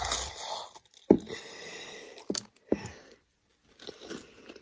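A chocolate chip cookie being bitten and chewed close to the microphone, with crunching and mouth noises. Three sharp knocks cut through, the loudest just over a second in.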